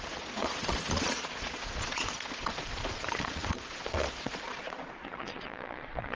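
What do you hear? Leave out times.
Rain pattering steadily on the lake surface and the plastic kayak, with irregular knocks and clatter of plastic lure boxes being handled in the kayak's cockpit.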